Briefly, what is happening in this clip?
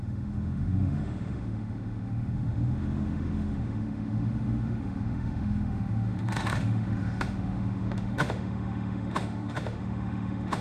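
A 4x4's engine running steadily at low revs as it pulls another vehicle.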